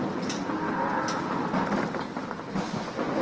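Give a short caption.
Osaka Subway Tanimachi Line train running through a tunnel: a steady rumble of wheels on rail, with a few sharp clicks from the track.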